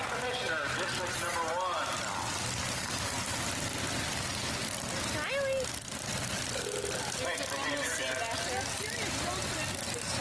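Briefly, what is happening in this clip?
Loud outdoor street-parade ambience.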